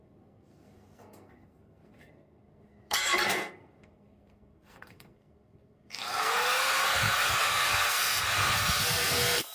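Angle grinder spinning up with a rising whine, then cutting thin sheet metal with a loud steady grinding that cuts off suddenly near the end. Before it, a few faint scratches and one brief loud clatter about two and a half seconds in.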